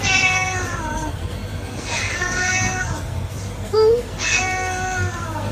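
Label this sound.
cat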